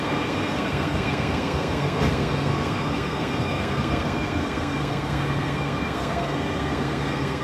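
Steady hum and whine of a standing double-deck Transilien electric train's onboard equipment, heard in an underground station with its echoing hall noise. A single click about two seconds in.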